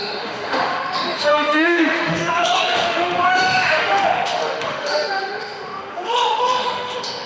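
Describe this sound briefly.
A basketball bouncing repeatedly on a hardwood gym floor during live play, with players and spectators calling out.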